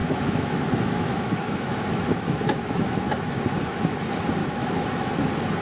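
Steady engine and road noise heard from inside a vehicle's cab as it drives slowly along a paved road. Two light clicks come about halfway through.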